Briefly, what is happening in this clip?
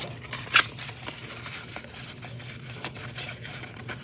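Creased origami paper being unfolded and handled: irregular crinkling and rustling.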